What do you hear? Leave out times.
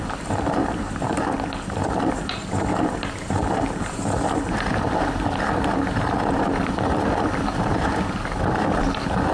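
Hand-cranked metal meat grinder turning as it grinds marshmallows and pushes them out through the plate. The sound is continuous and uneven, made up of many small, rapid clicks.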